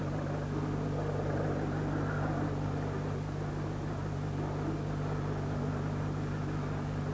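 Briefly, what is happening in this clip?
A steady low hum with an even rushing noise over it, unchanging throughout.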